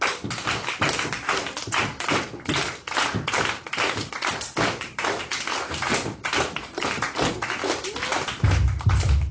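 A group clapping hands in a steady rhythm, a few claps a second, with taps and thumps of bare feet on a wooden floor. A deep, loud sound comes in about eight seconds in.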